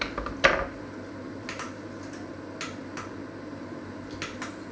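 Sharp knocks and clicks of kitchen utensils being handled and set down on a wooden worktop. The loudest comes about half a second in with a short ring, followed by pairs of lighter taps every second or so.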